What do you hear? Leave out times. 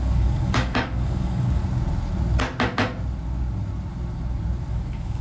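Spice shaker shaken over a pan of frying vegetables.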